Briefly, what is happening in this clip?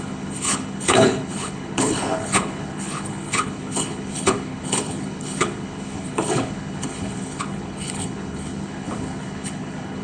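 Spatula stirring dry semolina (rava) roasting in a pan: irregular gritty scraping with scattered knocks of the spatula against the pan.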